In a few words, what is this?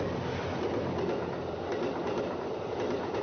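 train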